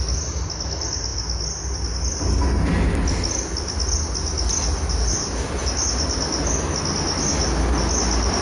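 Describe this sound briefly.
Crickets chirping, a high, evenly repeating trill.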